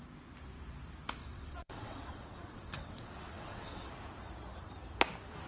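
A few sharp cracks of baseball impacts, the loudest about five seconds in, over steady outdoor background noise.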